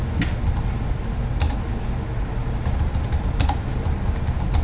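Typing on a computer keyboard: irregular key clicks in short runs with pauses between.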